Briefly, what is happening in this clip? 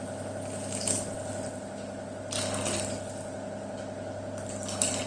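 Cornflour slurry poured slowly into simmering soup in a wok.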